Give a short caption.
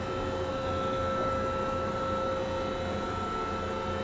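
Steady electrical hum and whine from the Tama Densha electric train's equipment as it stands at the platform.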